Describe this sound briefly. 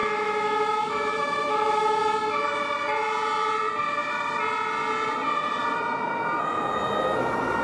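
German two-tone sirens (Martinshorn) of a fire brigade convoy of fire engines and an ambulance, several sounding at once and out of step with each other, over vehicle engine noise.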